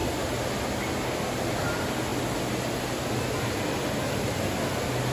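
Steady background din of an indoor water park: an even hiss with a constant low hum underneath.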